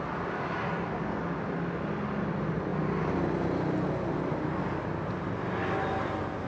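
Road traffic: motor vehicles passing close by, with engine hum swelling about three seconds in and again near six seconds.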